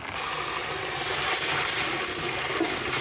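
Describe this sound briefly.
Kitchen tap water running into a stainless steel colander of soybeans in a sink while the beans are scrubbed by hand.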